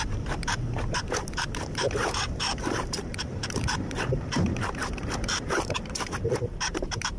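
Irregular clicking, crackling and scraping as a small cardboard remote-control forklift rolls over loose gravel and handles a cardboard container, with no steady motor tone.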